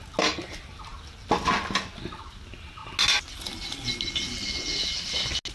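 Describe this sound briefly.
Metal cookware clinking and knocking: irregular clanks and taps of aluminium and iron kitchen vessels being handled.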